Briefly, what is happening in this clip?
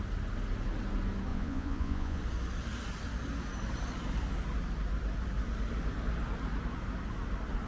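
Busy street traffic: cars and vans driving past close by, a continuous low rumble of engines and tyres, with the engine notes of single vehicles rising and fading as they pass.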